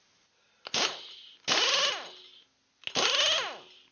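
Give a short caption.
A milling machine's power drawbar running in four short bursts, each starting sharply and dying away with a falling whine. The drawbar has just been reassembled and is being cycled to check that it engages the drawbar.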